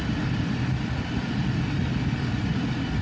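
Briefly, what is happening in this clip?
Manifest freight train's boxcars and covered hoppers rolling past: a steady low rumble of steel wheels on rail, heard from inside a car.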